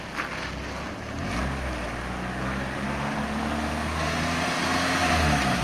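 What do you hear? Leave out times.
1994 Jeep Wrangler's engine pulling away and driving up close.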